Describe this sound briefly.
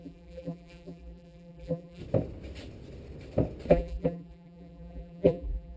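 Scattered metallic clicks and knocks from a Tecumseh HSK70 steel crankshaft shifting and turning on its wooden rest while its connecting-rod journal is polished by hand with a strip of 600-grit wet/dry sandpaper. The rasp of the paper itself is faint.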